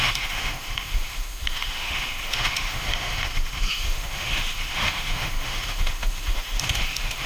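Wind buffeting the microphone in a heavy, uneven low rumble, with scattered clicks and knocks from handling a spinning reel and jigging rod.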